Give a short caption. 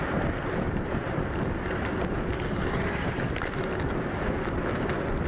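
Steady rush of wind on the microphone of a camera mounted on a moving bicycle, mixed with road noise, with a few faint clicks.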